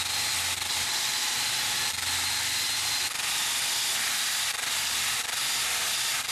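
Craftsman cordless drill clamped in a vise, spinning a wire wheel while a metal hinge is held against it to scrub off old paint: a steady hiss over a low motor hum, cutting off abruptly near the end.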